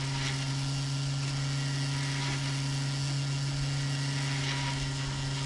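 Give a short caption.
Desktop 3D printer running: a steady low mechanical hum.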